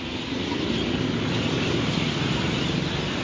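City bus driving past close by: a low engine hum over steady road traffic noise that swells through the middle and eases near the end.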